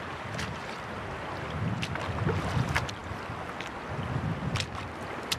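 Wind buffeting the microphone over the steady rush of shallow water, with a handful of short, sharp splashes as wader boots step through the water.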